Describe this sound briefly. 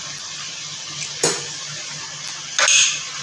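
Blender jar and utensil knocking and scraping as blended pepper paste is emptied into a bowl.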